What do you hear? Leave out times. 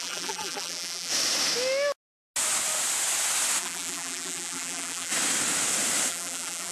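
Heavy shore-break surf: waves dumping and whitewater rushing in a dense, steady wash of water noise.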